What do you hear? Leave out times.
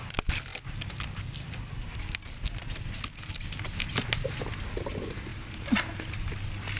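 Dry bamboo leaves and twigs crackling and rustling, with scattered sharp snaps at irregular intervals and a few louder clusters, as someone moves through a bamboo clump.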